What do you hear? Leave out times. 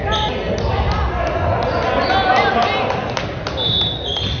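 Indoor volleyball play in an echoing gymnasium: the ball is struck and bounces in sharp, separate thuds, with players' shouts and chatter around them.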